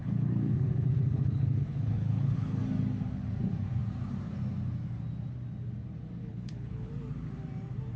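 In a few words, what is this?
traffic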